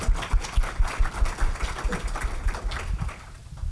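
Audience applauding, the clapping thinning out and dying away about three seconds in.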